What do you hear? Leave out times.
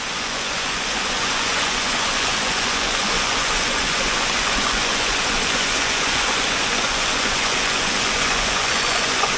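Steady rushing of falling water from a waterfall and mountain stream.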